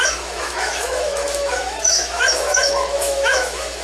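Dogs howling and yipping together: one long, held howl runs through most of the stretch, with short yips and whimpers over it.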